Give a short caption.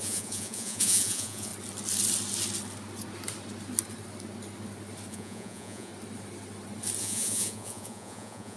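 Supermarket ambience: the steady low hum of open refrigerated produce display cases, with frequent short rustles and light clicks on top.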